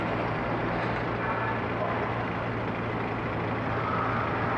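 Steady background noise of distant road vehicles, with a faint constant low hum and a few faint brief tones.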